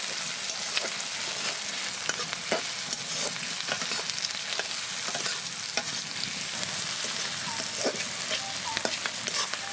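Sliced onions and green chillies sizzling in hot oil in a steel kadai, stirred with a metal spatula that scrapes and clicks against the pan at irregular moments.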